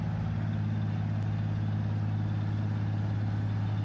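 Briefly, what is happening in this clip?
Engine of a tracked 1545 combine harvester running steadily as the machine drives through a muddy paddy field, a strong low hum.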